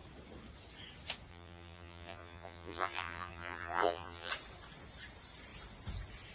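A steady, high-pitched chorus of insects such as crickets.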